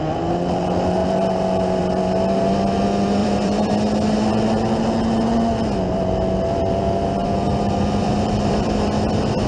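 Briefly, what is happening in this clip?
Formula Ford 1600 race car's four-cylinder engine heard from the cockpit, running hard at high revs with a mostly steady pitch.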